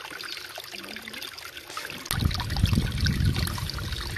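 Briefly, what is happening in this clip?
Water trickling and splashing steadily.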